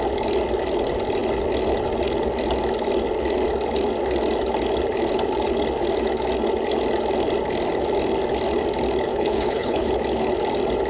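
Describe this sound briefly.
Steady rush of wind and tyre noise from a road bike moving along the road, muffled, with most of the sound low and little above.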